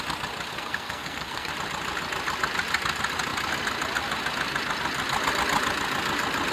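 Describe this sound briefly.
Zetor 25 A tractor's two-cylinder diesel engine running at low speed as the tractor drives past.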